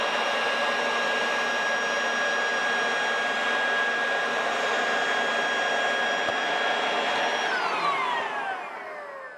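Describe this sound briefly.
Electric air blower switched on.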